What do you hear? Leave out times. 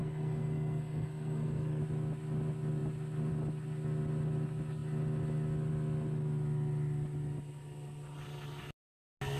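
Mercury 15 hp outboard motor running steadily under way at part throttle, an even, smooth engine note with water rushing past the hull.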